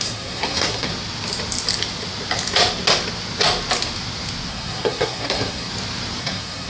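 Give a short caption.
Plastic parts of a Philips masticating juicer being fitted together.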